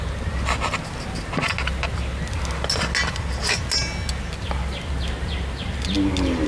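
Kitchen knife cutting through slices of soft white bread on an aluminium plate, the blade tapping and scraping the metal in light clicks; about three and four seconds in come two sharp metallic clinks, the second ringing briefly, as the knife is laid down on the plate.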